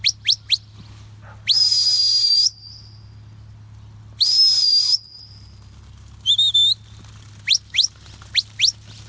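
Shepherd's whistle giving commands to a working sheepdog: quick runs of short rising chirps and three longer held blasts, the first long one about one and a half seconds in and the last near the end.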